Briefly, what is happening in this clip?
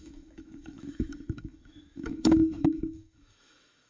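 A dropped microphone being handled.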